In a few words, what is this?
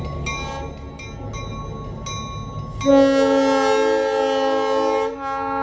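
locomotive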